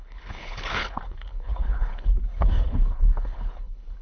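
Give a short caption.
Underwater sound picked up by a diver's camera.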